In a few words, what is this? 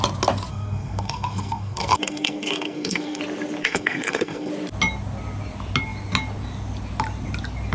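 dishes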